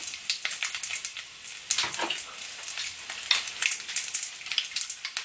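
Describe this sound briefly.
Halved green bell peppers sizzling in a hot frying pan, a steady hiss broken by frequent small crackling pops.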